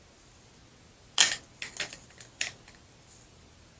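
A few sharp clicks and clinks over about a second and a half, starting a little over a second in, the first the loudest: a small glitter jar being picked up and handled, knocking against the stir stick and the tabletop.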